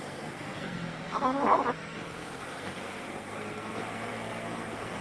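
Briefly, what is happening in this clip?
Motorbike engine running steadily at low riding speed, with wind noise on the microphone.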